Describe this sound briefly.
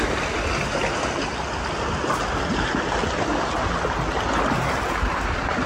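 Steady rushing outdoor noise of lakeside water and breeze on wet ground, with faint scattered ticks of footsteps.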